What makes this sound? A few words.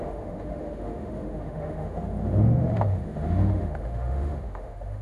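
SUV engine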